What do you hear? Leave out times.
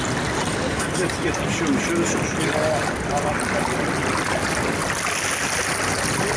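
A hooked bluefish splashing at the surface of the sea as it is played in close to the rocks.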